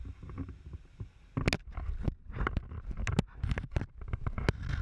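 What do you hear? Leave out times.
An alligator biting on a camera.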